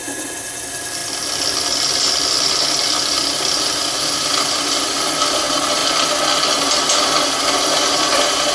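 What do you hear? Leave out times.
A few handling knocks and clicks.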